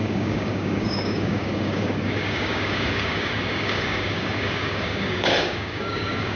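Steady airport terminal background rumble with a low hum, and one sharp knock about five seconds in.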